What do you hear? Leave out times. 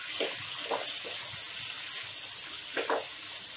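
Stir-fried vegetables and sauces sizzling in a nonstick frying pan while a spatula stirs them. There is a steady hiss, with a few short scrapes of the spatula against the pan.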